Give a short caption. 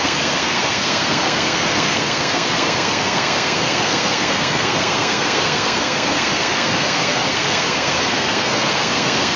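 Waterfall: turbulent water rushing and churning in a steady, even roar, with no breaks or separate splashes.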